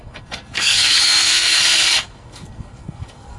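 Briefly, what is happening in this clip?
DeWalt cordless power driver with a Torx bit, spinning in two short bursts to back screws out of a burned computer case.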